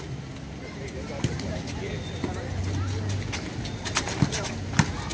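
Outdoor crowd of spectators chattering around an ecuavoley court, with a few sharp slaps spaced through it and a low hum partway through.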